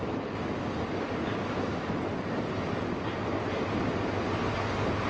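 Class 37 diesel locomotive's English Electric engine running steadily as it hauls coaches slowly along, mixed with wind on the microphone.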